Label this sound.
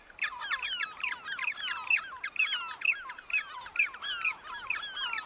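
birds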